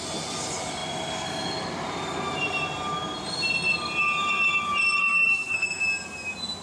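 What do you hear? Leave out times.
Commuter train's stainless-steel bilevel passenger cars rolling slowly past on a curve, wheels rumbling on the rails, with high-pitched metal squeals from the running gear as the train slows into the station.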